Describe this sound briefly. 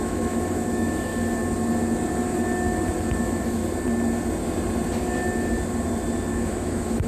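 Steady hum of a stationary Keisei 3500 series electric train, its onboard equipment and air conditioning running with a few faint constant tones.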